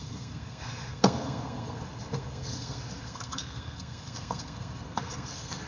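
Scattered small clicks and taps of a screwdriver and wire ends being worked at an air conditioner's wiring terminals, with one sharper knock about a second in, over a steady low hum.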